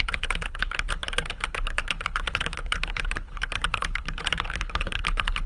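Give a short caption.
Continuous fast typing on an Archon AK87 mechanical keyboard fitted with unlubricated Everglide Red 67g linear switches with switch films and white PBT keycaps: a dense, even stream of key clacks.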